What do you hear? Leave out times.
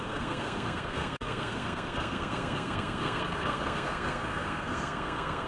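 A motorcycle moving through city traffic.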